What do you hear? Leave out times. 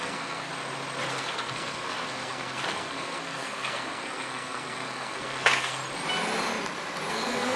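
Garbage truck's diesel engine running steadily.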